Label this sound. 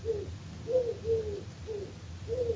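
dove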